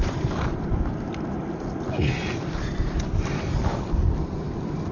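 Wind buffeting the microphone over the wash of sea surf on the rocks, with a brief falling sound about two seconds in.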